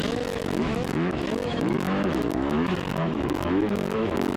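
Motocross bike engine heard from an onboard camera, revving up and falling back over and over as the rider works the throttle around the dirt track, over a steady rush of noise.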